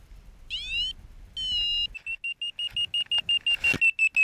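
Paragliding variometer sounding its climb alarm: a rising chirp, a short held tone, then fast even beeps at about six a second, the vario's signal of climbing in a thermal. A single sharp knock about four seconds in.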